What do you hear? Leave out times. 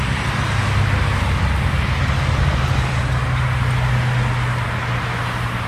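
Roadside traffic.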